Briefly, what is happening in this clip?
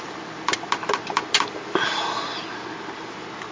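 Computer keyboard keys clicking.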